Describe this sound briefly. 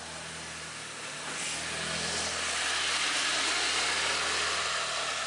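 A motor vehicle's engine drawing near and passing close by.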